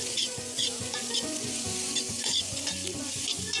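Chopped carrots and onions sizzling in a pot over hot coals while being stirred, a steady frying hiss with many small crackles and utensil scrapes.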